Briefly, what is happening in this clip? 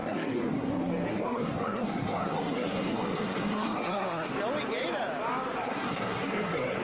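SK Modified race cars' V8 engines running at racing speed.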